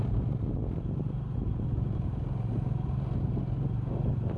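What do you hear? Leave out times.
A road vehicle's engine running at a steady pitch while under way.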